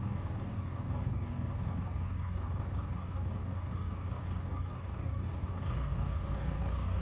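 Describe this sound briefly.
Case 590 Super L Series II backhoe loader's four-cylinder diesel engine running steadily as the machine is driven and its loader bucket raised.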